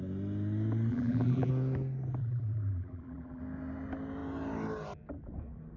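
Cars' engines accelerating away one after another, each revving up with rising pitch; the sound drops suddenly a little after four and a half seconds in.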